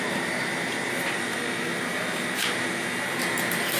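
Steady background hum of a commercial kitchen with the power drill stopped between apples. There is one sharp click about two and a half seconds in and a few light ticks near the end.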